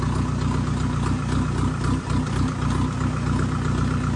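A vehicle engine running steadily at an even pitch, close by.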